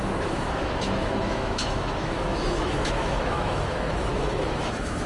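Open city-square ambience: a steady low rumble of traffic with faint voices, and a few light clicks a second or two in.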